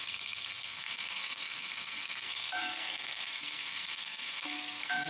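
Garlic, onion and fresh curry leaves sizzling and crackling steadily in hot cooking oil in a pot, stirred with a spatula.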